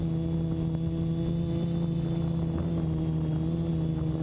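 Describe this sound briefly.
Electric motors and propellers of an F450 quadcopter buzzing steadily, heard from the camera on board, the pitch shifting slightly with throttle.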